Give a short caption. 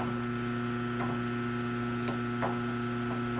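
Steady electrical mains hum, with scattered light metallic clicks and taps as a 5C collet chuck is handled and wiped on a lathe's D1-8 cam-lock spindle nose.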